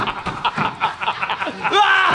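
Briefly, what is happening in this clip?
People laughing in short, choppy bursts.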